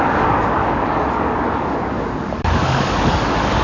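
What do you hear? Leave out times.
Steady outdoor road traffic noise, a continuous hiss and hum with no single event standing out. It becomes fuller.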